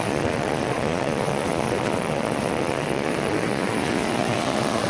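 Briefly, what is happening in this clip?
Steady rushing of a fast-flowing river over rapids and riffles, an even, unbroken wash of water noise.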